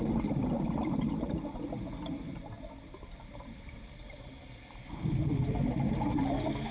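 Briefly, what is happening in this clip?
Scuba regulator breathing underwater.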